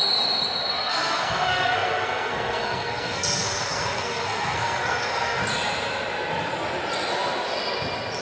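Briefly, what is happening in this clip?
A basketball bouncing on a hardwood gym floor during play, with players' and onlookers' voices calling out and echoing around the large gym.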